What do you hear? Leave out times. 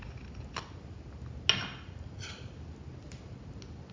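Small plastic cosmetic containers handled in the fingers: scattered sharp plastic clicks and short scrapes.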